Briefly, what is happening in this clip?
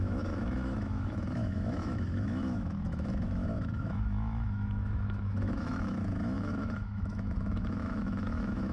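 Kawasaki KDX220 two-stroke single-cylinder dirt bike engine under hard riding, revving up and falling back over and over as the throttle is worked.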